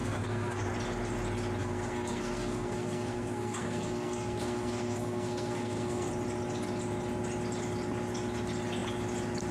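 Steady hum of a small electric appliance, with a few faint scattered ticks.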